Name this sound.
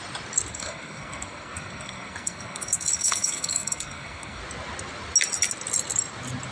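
metal jingle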